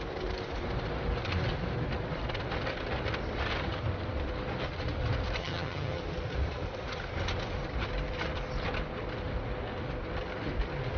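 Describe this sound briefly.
A vehicle in motion: a steady low rumble of ride noise with scattered clicks and rattles.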